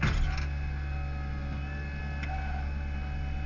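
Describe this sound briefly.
Hydromak paving machine's engine running steadily while its Probst clamp grips and lifts a layer of H-profile concrete pavers off a pallet.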